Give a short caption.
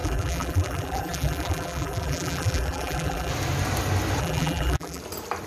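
Thick curry gravy boiling in a kadhai over a gas burner and stirred with a ladle, making a steady low rumble.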